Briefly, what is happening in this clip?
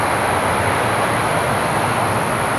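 Steady outdoor night ambience: a continuous, even rushing noise with a thin, steady high-pitched hiss above it.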